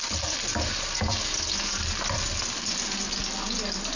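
Garlic and onions sizzling in hot oil in a wok, with a spoon scraping across the pan a few times as they are stirred.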